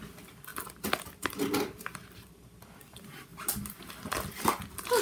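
Hands working slime and handling plastic containers on a table: scattered small clicks and crinkles at irregular times, with a short squeak near the end.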